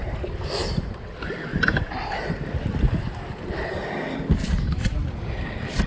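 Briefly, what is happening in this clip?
Wind buffeting the microphone over the rush of sea water around a small boat, with a few sharp clicks scattered through.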